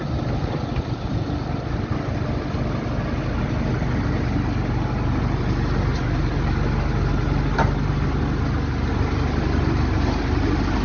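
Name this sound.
bus engine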